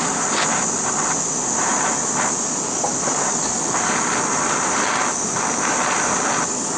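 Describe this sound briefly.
Handheld Bernzomatic propane torch burning steadily with a fluttering hiss as it heats a hardened steel tool blank to temper it blue.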